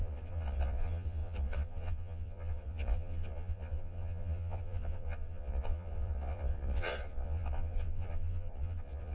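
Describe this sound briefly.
Steady low rumble of wind buffeting and rough ground on a bike-mounted camera's microphone as a cyclocross bike is ridden over muddy grass, with frequent small knocks and rattles from the bike.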